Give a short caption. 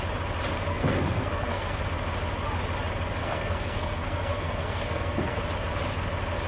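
Toyota 3.5-ton forklift's engine running steadily while it works among logs, with a few knocks of wood and steel.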